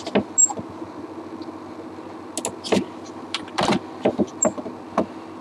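Scattered computer keyboard keystrokes and mouse clicks while editing, a few at a time, with a small cluster about three and a half seconds in, over a steady low hum.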